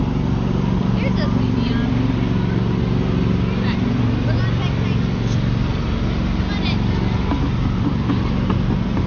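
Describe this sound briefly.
A steady low motor hum.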